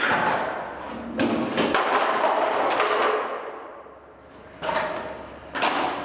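Panels of a laminated flat-pack cabinet being wrenched apart and thrown down onto a concrete floor, clattering and knocking. There are about six sharp crashes, each with a rattling tail, the loudest near the start and around four and a half and five and a half seconds in.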